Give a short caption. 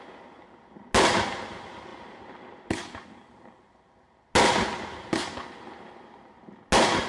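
A 500-gram Fire Factory Atomic Willows 16-shot firework cake firing its willow shells at a steady pace.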